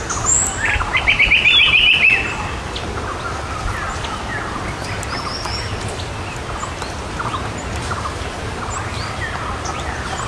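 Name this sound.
bird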